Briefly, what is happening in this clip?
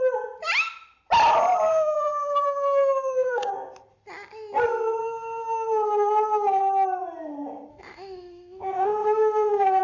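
A dog howling.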